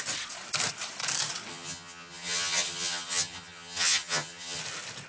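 A series of short rustles and scrapes as the camper's fabric door frame is handled and pressed into position with Velcro. The loudest comes about three and a half seconds in.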